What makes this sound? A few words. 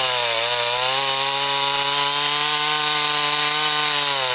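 chainsaw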